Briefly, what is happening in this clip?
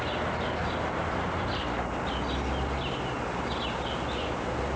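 Birds chirping: many short chirps repeated through, over a low steady rumble.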